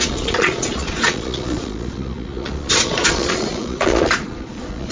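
Steam iron handled and pressed over fabric on an ironing board: short hisses and light knocks, with a louder thump a little past three and a half seconds in.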